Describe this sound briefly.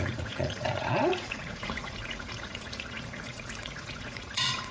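Liquid pouring and trickling as fat is taken off a pot of simmering chicken curry.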